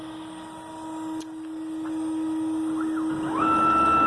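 CNC router spindle whining steadily at about 19,000 RPM. About three and a half seconds in, the stepper motors add a higher whine that ramps up in pitch and then holds steady as the gantry makes a fast move toward the workpiece.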